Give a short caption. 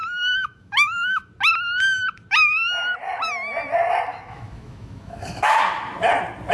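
A newborn Shiba Inu puppy squeaking: a quick string of about a dozen short, high squeals, each sliding in pitch.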